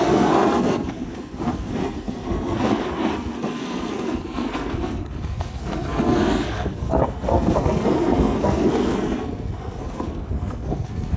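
Wind rushing and buffeting on the microphone of a rider moving fast downhill, mixed with swelling scrapes of board or ski edges carving across packed snow.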